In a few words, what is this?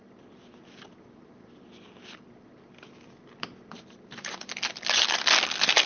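booster pack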